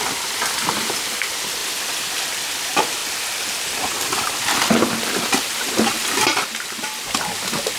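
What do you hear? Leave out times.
Shovels digging and scraping into wet, gravelly silt washed into a small dam by heavy rain.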